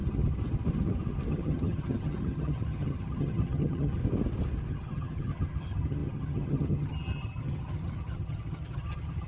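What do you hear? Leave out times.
Wind buffeting the microphone, a loud, unsteady low rumble.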